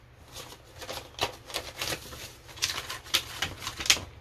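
Paper banknotes rustling as they are pulled from a cash-sorting tray and handled: a string of short, irregular crisp crackles.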